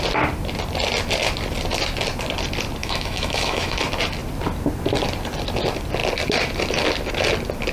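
Thin clear plastic packaging bag crinkling and tearing as it is opened by hand, with a sharp click about half a second in.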